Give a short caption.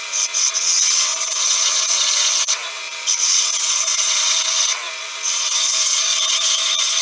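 Scroll saw cutting a small wooden blank.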